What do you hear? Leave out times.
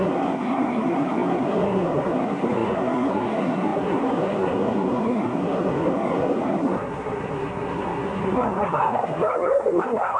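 Muddy floodwater of the flash-flooding Malom stream rushing through village streets in a steady rush of noise.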